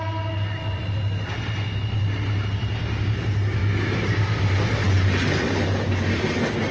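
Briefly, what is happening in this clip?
A diesel passenger train approaches with its engine droning low.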